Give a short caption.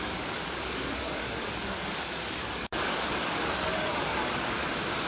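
Hail-laden floodwater rushing and pouring, a steady loud wash of water.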